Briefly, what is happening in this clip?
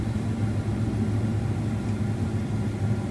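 Cabin noise heard inside a Boeing 767-400ER on approach.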